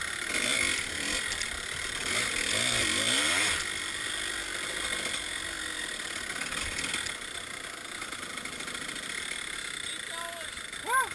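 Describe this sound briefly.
Kawasaki KDX 200's two-stroke single-cylinder engine revving up and down through tight woods turns, its pitch rising and falling, heard faintly.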